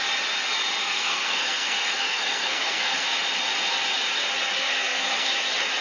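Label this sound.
hair dryer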